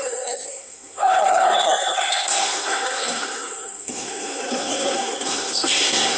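Basketballs bouncing on a court floor, a run of sharp knocks. The loudest hits about a second in and rings briefly before dying away.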